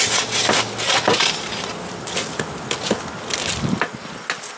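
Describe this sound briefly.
A hammer striking again and again at the mould around a freshly poured thermite weld on a steel rail, knocking off the sand mould and slag.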